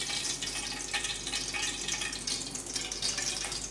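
Oil heating in an aluminium kadai over a lit gas stove burner: a steady hiss with irregular crackling.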